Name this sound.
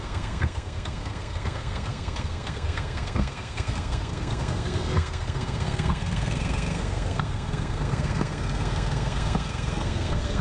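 traffic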